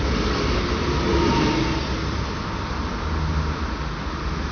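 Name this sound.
train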